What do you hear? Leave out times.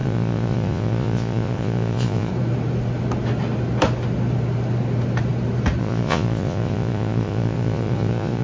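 Steady low mechanical room hum, with a few light clicks from handling a micropipette and its tips.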